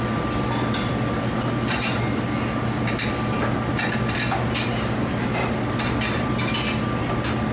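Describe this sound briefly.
Metal kitchenware clinking and clattering at irregular moments as a ladle, saucepan, pans and a steel bowl are handled, over a steady hum of commercial kitchen equipment.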